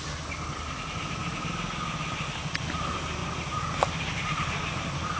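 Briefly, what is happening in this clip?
Birds calling with trilled, repeated notes over a steady low rumble.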